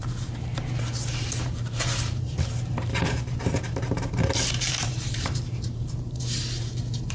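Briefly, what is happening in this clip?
Thin paper sticker sheets rustling and ticking as they are handled and laid on a planner page, over a steady low hum.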